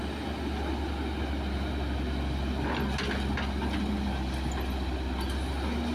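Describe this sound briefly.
Kobelco SK200 hydraulic excavator's diesel engine running steadily while it digs soil.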